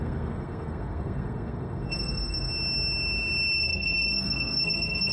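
Buzzer of a homemade fall-alarm box sounding one steady, shrill tone that comes on suddenly about one and a half seconds in and holds. It is the fall warning going off: the device has sensed a fall.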